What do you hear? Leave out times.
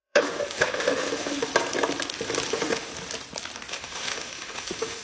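Individually wrapped candies poured from a plastic bag into a clear plastic canister: a dense clatter of pieces hitting each other and the container, with wrapper crinkle. After a cut come fainter scattered clicks and wrapper rustling, with a steady low hum under part of it.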